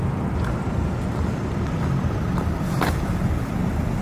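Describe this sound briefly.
Steady low background rumble.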